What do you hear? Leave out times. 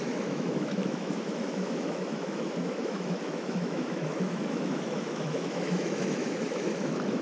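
Small trout creek running steadily over a shallow riffle: an even rush of flowing water.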